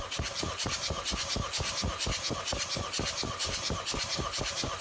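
Starter motor cranking a 1.9-litre eight-valve turbodiesel (Audi AWX) engine without it firing, for a cold compression test of the fourth cylinder, which reads 26 bar. Even, rhythmic compression strokes at about five a second.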